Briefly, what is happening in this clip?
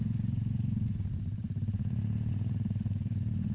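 Grass kart engine running steadily at low speed, heard from on board the kart.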